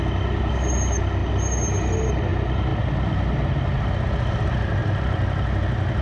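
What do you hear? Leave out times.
Motorcycle engine slowing down.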